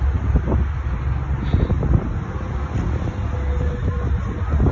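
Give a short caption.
Wind rumbling on a handheld phone's microphone outdoors, with a few short knocks scattered through.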